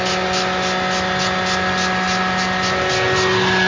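Fine-mist setting spray being pumped in quick short spritzes, about four a second, that stop shortly before the end.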